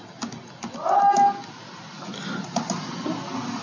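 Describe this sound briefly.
A few scattered computer keyboard keystrokes.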